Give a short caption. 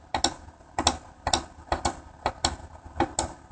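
Small tactile pushbuttons clicking under a fingertip, pressed and released over and over in quick pairs of clicks, as text is entered letter by letter on a two-button binary-search keyboard.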